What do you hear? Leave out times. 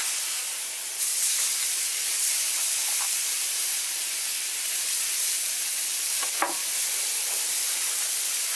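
Smashed beef burger patties sizzling on a hot griddle plate over charcoal, a steady hiss of frying fat.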